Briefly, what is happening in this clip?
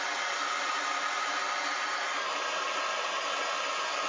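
Copper pipe and brass fittings being handled and pushed together.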